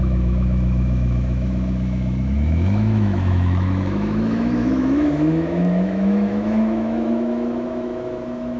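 McLaren's twin-turbo V8 idling steadily, then a short rev about two and a half seconds in as the car pulls away, the engine note rising as it accelerates and fading as it drives off.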